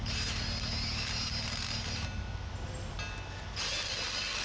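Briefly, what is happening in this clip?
Cordless drill spinning a tapered reamer in short bursts, scraping as it cleans out the bolt holes of a steel loader mounting bracket.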